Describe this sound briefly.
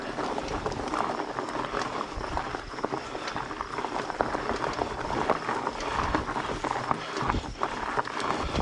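Fat bike's 4.8-inch tyres crunching over loose, rocky dirt as it is ridden uphill, with scattered small clicks and knocks. Wind buffets the microphone in irregular low gusts.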